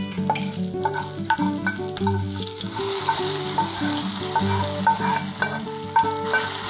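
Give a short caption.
Spices and green chillies frying in hot oil sizzle as a wooden spoon stirs them and scrapes the tempering out of a small metal pan into the simmering curry.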